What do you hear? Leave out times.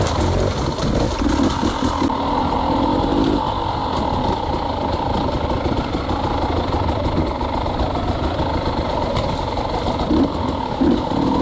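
Two-stroke KTM enduro dirt bike engine running under the rider, its pitch rising and falling with the throttle as it picks along a rough trail.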